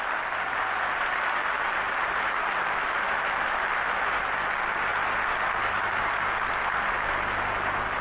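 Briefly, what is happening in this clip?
Sustained applause from a large hall audience, heard on an old archival recording.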